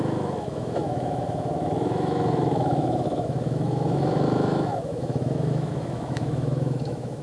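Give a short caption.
Motorcycle engine idling with a steady low putter.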